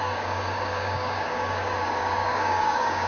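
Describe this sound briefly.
Electric heat gun running steadily: a continuous rush of blown air with a faint motor whine, shrinking heat-shrink tubing onto a cable end.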